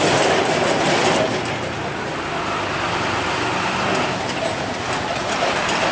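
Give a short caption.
Heavy diesel trucks and other road traffic driving past, one truck engine rising in pitch as it pulls through.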